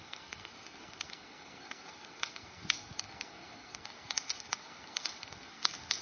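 A wood fire crackling: irregular sharp pops over a steady hiss, the loudest few coming in the second half.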